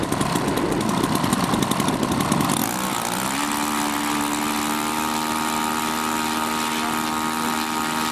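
Twin petrol engines of a large radio-controlled B-25 Mitchell model running on the ground. They run fast and rough for about three seconds, then are throttled back to a steady idle.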